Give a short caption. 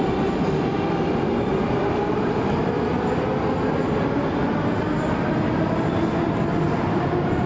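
Moscow metro train pulling out of an underground station: the motor whine rises slowly in pitch as it gathers speed, over a loud steady noise of wheels on rails.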